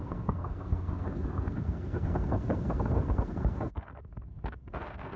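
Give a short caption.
Wind rushing over the microphone on a moving motorboat, with the boat's engine and water noise beneath.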